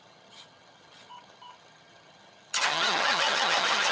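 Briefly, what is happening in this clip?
Semi truck's diesel engine being started: a few light clicks and two pairs of short beeps.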